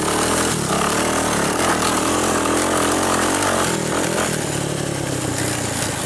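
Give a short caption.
Single-cylinder four-stroke engine of a 1984 Honda ATC 200S three-wheeler being ridden, revving up and down with the throttle.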